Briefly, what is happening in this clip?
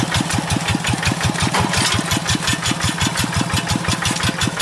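Single-cylinder Kubota RD85Di2S diesel engine of a Quick G1000 two-wheel hand tractor running steadily with a fast, even chug as the tractor drives on its cage wheels.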